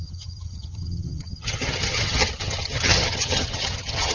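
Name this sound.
boiling water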